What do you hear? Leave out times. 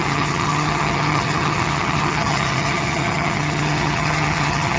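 Tractor's diesel engine running steadily while it powers the hydraulics of a tractor-mounted JAYCEE Soil Master backhoe as the backhoe digs.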